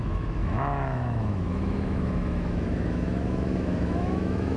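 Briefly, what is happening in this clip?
Sport motorcycle engine accelerating.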